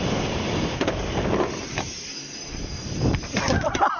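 BMX bike rolling fast on concrete, heard from a rider-mounted camera: a rumble of tyre noise and wind on the mic, with a few sharp knocks from the bike. Shouting breaks in near the end.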